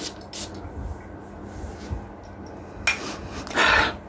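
Atomizer of an Azzaro Chrome United perfume bottle spraying in several short hissing puffs, the two loudest near the end.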